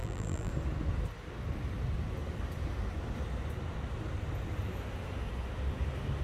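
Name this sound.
kitchen ventilation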